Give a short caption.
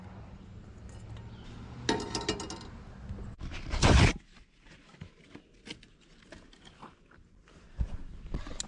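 Clicks, clatters and knocks of camp cooking gear being handled.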